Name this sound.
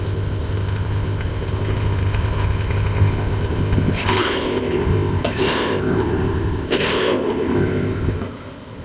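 car engine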